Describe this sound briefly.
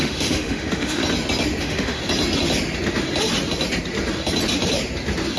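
Freight train of open-top gondola cars rolling past at close range: a steady loud rumble and rattle of wheels and car bodies, with rapid wheel clicks on the rails.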